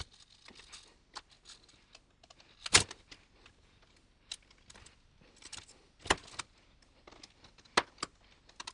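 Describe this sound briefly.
Hand tools and sheet-metal parts of an instrument chassis clicking, tapping and clattering during a teardown. The clicks run on irregularly.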